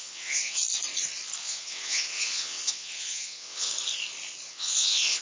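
Fingers working through damp hair coated in curl-activator cream, raking and twisting a section: a series of rustling, rubbing strokes that stop shortly before the end.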